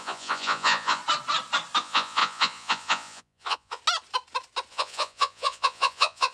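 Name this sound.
cow and chickens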